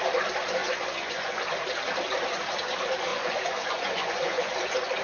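Shallow spring water flowing steadily over stones and pebbles at the river's source spring, with a continuous trickling and gurgling.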